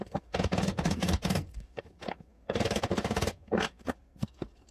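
Two quick runs of rapid hammer taps on a tapping block, knocking a laminate floor plank into place, followed by a few single knocks.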